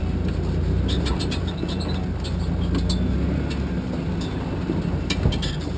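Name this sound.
off-road truck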